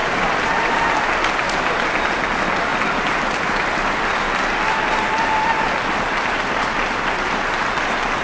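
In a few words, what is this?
applause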